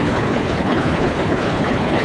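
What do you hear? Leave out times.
Ocean surf washing and churning around rocks, a steady rushing hiss with wind on the microphone.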